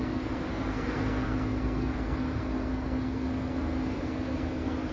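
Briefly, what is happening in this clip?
City street traffic noise with a steady low hum.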